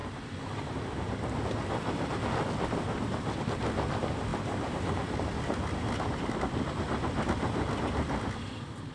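Toyota 4Runner's V6 engine running as it crawls up a rocky trail, its tyres crunching and clattering over loose rock and gravel. The clatter eases off about eight and a half seconds in.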